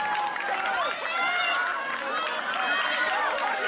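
Many spectators shouting and calling out over one another, cheering on runners, with one high yell about one and a half seconds in.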